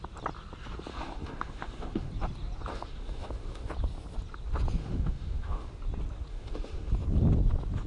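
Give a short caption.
Footsteps of a person and two dogs crunching through fresh snow at a walking pace, with irregular small crunches and clicks.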